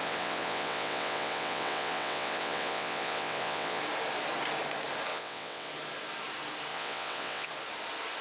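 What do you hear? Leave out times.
Steady hiss and hum of a building's ventilation or air-conditioning system, with a faint low droning hum under it.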